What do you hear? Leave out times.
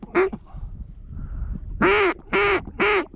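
Hen mallard quacks blown on a duck call to work circling ducks.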